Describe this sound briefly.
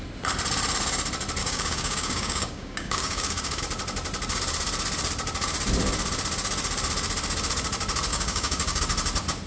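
Air-over-hydraulic pump of a collision-repair frame-straightening bench running with a rapid pulsing hiss as it tensions the pulling chains.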